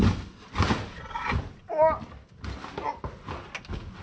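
Cylinder head being lifted off the engine block: several separate metal clunks and knocks as the heavy head is worked free and carried away.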